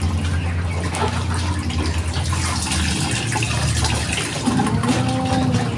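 Water sloshing and trickling in a plastic bucket as a vitamin dose is mixed into chicken drinking water, a steady wash of water sound.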